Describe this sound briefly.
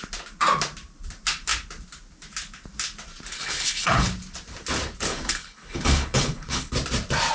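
Clicks, knocks and clatter of someone moving about in a small wooden room and handling gear.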